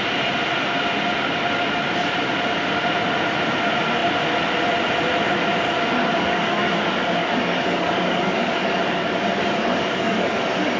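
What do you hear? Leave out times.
Passenger coaches of a locomotive-hauled night train rolling past in an enclosed underground station as the train departs: a steady rumble of wheels with some clicking over rail joints and high, steady whining tones over it.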